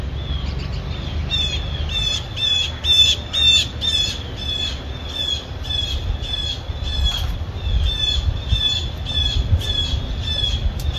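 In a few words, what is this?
aerosol spray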